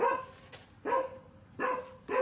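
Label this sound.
dog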